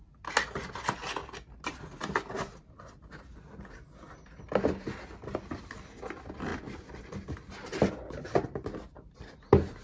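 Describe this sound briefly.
Cardboard packaging of a tablet box being handled: irregular rustling and scraping of paperboard inserts and box.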